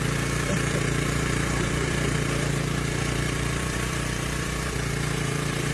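An on-board engine idling with a steady, unchanging drone.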